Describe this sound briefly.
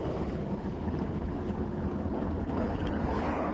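Car driving, heard from inside the cabin.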